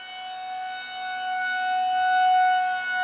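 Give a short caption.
Federal Signal 2001-130 electromechanical rotating siren holding a steady alert tone. Its loudness swells and fades slowly as the horn turns toward and away from the listener.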